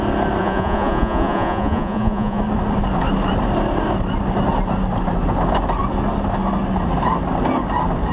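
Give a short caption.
Rally car's engine running hard and loud, its pitch rising and falling again and again with throttle and gear changes, over the constant noise of the car at speed.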